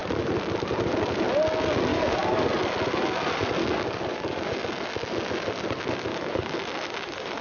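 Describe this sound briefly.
A crowd of spectators chattering while fireworks burn.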